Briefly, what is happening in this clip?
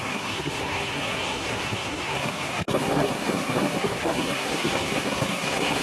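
A vehicle engine running steadily as it travels along, with wind buffeting the microphone more strongly in the later part.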